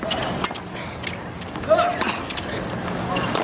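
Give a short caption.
Tennis rally: sharp, irregular racket-on-ball hits, with voices from the crowd in the background.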